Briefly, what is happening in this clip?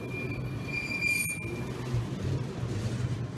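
Freight train of autorack cars rolling past close by, a steady rumble of wheels on rail.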